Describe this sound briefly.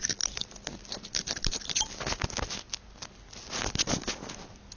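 A tool scraping and picking packed lint out of a phone's charging port: irregular clicks and scratches.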